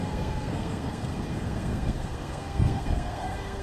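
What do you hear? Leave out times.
Wind buffeting the microphone, with the faint thin whine of the radio-controlled Fun Jet model plane's motor flying overhead.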